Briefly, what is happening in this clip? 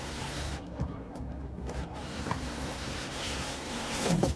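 Cardboard box rubbing and scraping against a styrofoam shipping box as it is pulled out.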